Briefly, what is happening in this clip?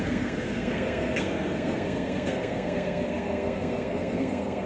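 Diesel multiple unit (DMU) passenger train pulling out, its diesel engine running steadily under the rumble of the coaches, with scattered clicks of wheels over rail joints.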